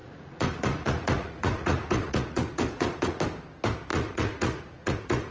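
Wooden mallet tapping CNC-cut inlay pieces down into their pockets in an end-grain wooden cutting board. Sharp knocks come in quick runs of about four a second, starting about half a second in, with short pauses between runs.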